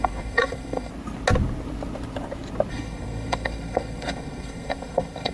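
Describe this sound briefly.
Small metal clicks and clinks of a screwdriver prying at and handling the sheet-metal casing of an Alpine car stereo.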